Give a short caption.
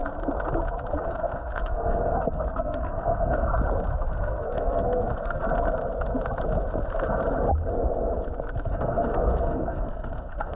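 Muffled underwater noise heard through a submerged camera: a steady drone with surging water and gurgling, cut off above the low-middle range.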